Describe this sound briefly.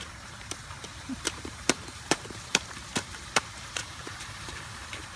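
Rubber rain boots stomping and splashing in a shallow puddle on pavement.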